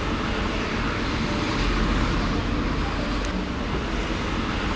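City street traffic noise: a steady wash of passing cars.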